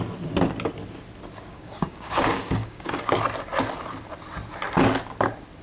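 Irregular metallic clicks and clatter as an HPC lever handle remover tool is fitted by hand onto a lever lockset, with one sharper knock about five seconds in.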